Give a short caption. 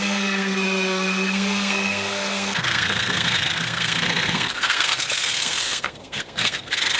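Random orbital sander running with a steady hum as it sands a plywood handle.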